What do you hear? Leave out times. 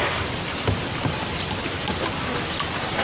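Scattered soft clicks and taps of eating by hand from a metal tray, with chewing, over a steady high insect drone.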